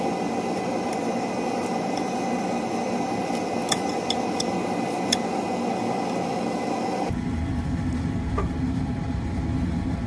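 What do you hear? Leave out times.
A steady mechanical whir.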